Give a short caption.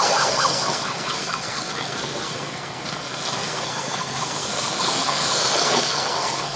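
Radio-controlled short course truck driving over grass, its motor whining up and down in quick repeated revs.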